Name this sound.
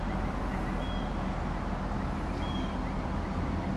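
bird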